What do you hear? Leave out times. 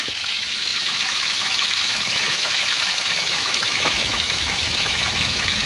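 Fish (mojarra) frying in hot oil.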